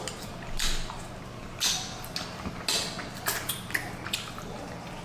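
Eating sounds from someone eating fried chicken wings: a handful of short, sharp crunches and mouth smacks, roughly one a second.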